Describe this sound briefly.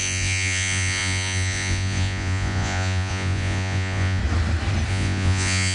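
Loaded coal cars of a Norfolk Southern freight train rolling past, a steady rumble of steel wheels on rail.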